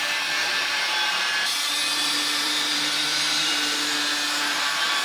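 Angle grinder with its disc on a length of steel angle iron, grinding steadily, with a faint motor hum underneath; the grind turns harsher about one and a half seconds in.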